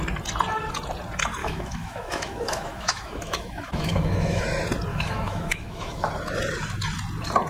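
Close-miked wet eating sounds: chewing and lip smacks, with fingers squishing rice into curry, broken by many short clicks.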